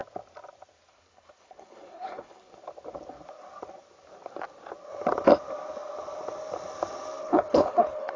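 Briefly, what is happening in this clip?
Muffled underwater knocks and clicks as a speargun.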